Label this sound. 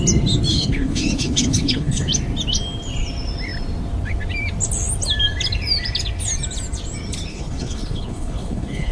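bird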